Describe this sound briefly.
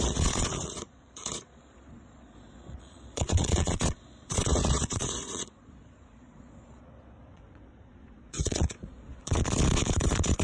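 Wire-feed welder arc on steel laying short tack or stitch welds.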